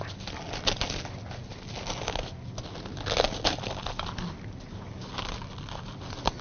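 Irregular crinkling of plastic with scattered light clicks and taps, as gloved hands handle food at a bowl and skillet.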